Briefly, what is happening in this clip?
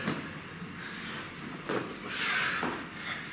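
A man breathing hard through bodyweight exercise.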